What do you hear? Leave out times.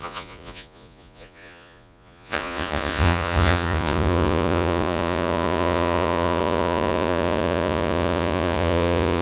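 Scattered clicks and a few short rattling bursts.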